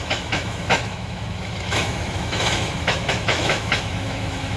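A crane tow truck's diesel engine running steadily under load, with a string of irregular sharp clacks over it.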